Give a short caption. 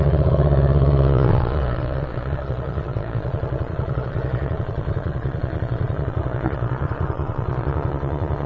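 Ducati Monster 695's air-cooled V-twin running at low speed and ticking over, picked up through a hands-free headset microphone.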